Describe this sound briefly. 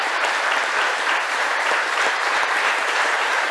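A large audience applauding, many people clapping steadily and densely.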